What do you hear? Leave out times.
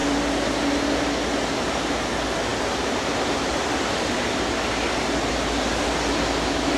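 Steady hiss and rumble of aircraft jet-turbine noise across an airport apron, with a faint constant hum underneath.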